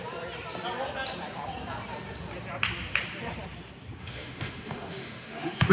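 Volleyball struck during a rally in a large, echoing gym hall: a few sharp smacks of hands on the ball, the loudest just before the end, over players' and spectators' voices.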